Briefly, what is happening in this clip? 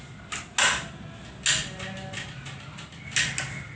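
Metal action of a tranquilizer dart rifle being worked by hand.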